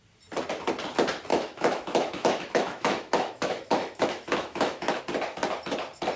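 A group of people clapping in unison, a ceremonial salute of acclaim to a newly installed Provincial Grand Master. About twenty claps at a steady beat of roughly three a second, starting about half a second in.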